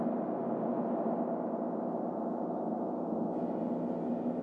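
Large suspended gong kept ringing by a soft mallet moving over its face: a sustained, dense wash of many overlapping tones that stays at an even loudness.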